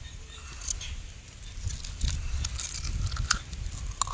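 Whole raw fish being skewered on a thin wooden stick and handled: soft wet squishing of the flesh with scattered small clicks and ticks.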